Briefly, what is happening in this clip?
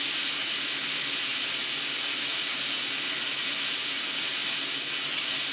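Arc welding on steel flatbed cross members.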